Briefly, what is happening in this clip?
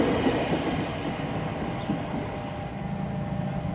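KRL Commuter Line electric train passing close, its wheels clicking over the rail joints in a steady clickety-clack.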